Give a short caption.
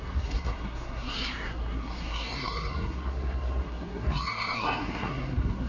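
Hungry cats and kittens meowing again and again, begging for food.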